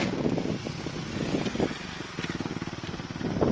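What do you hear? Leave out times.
Suzuki RM-Z250 dirt bike's single-cylinder four-stroke engine revving hard as it rides the jumps, rising and falling in pitch.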